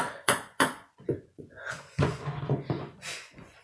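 Ping-pong ball bouncing off a paddle and a wooden table, sharp taps about three a second that stop after about a second. Softer, duller knocks and shuffling follow.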